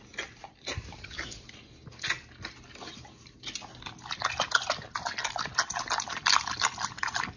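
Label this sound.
dog drinking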